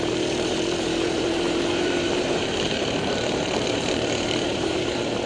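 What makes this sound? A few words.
ATV engine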